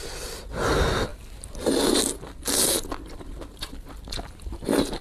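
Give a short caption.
Close-miked eating sounds.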